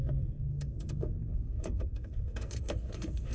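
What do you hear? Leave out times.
Metal hand tools clicking and clattering against the truck's headlight mounting.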